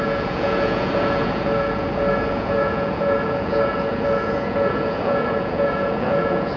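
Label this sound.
crossing bell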